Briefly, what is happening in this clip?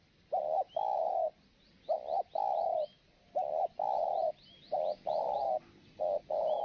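Spotted dove cooing over and over as a lure call.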